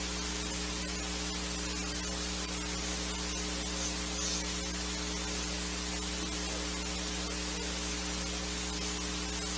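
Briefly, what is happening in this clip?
Steady electrical mains hum, with a few faint, short scratches of a watercolour paintbrush on paper.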